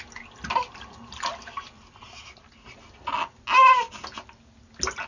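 Water splashing and dripping in a bathroom sink as a newborn is washed by hand, with a short newborn cry about four seconds in, the loudest sound.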